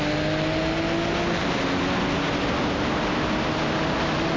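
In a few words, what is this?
car engine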